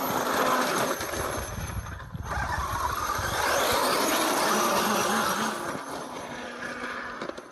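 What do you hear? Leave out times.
Brushless-converted Losi 5ive-T 1/5-scale RC truck running on an 8S Castle 2028 motor and XL2 ESC, its motor, drivetrain and tyres on wet grass rising and falling with the throttle.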